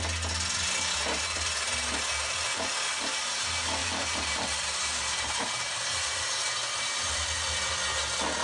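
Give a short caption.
Power cutting tool cutting through a car's steel exhaust pipe to take out the resonator.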